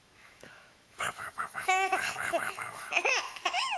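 A young baby laughing: after about a second of quiet, a run of high-pitched laughs and squeals in short bursts, one of them a quick stuttering giggle.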